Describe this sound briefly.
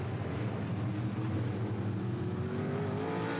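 Dirt-track race car engines running as the cars circle the oval, their pitch rising and falling as they pass and rev through the turns.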